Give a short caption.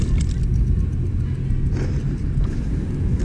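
A low steady outdoor rumble, with scattered light clicks and knocks as a bicycle and a hand-held camera are handled.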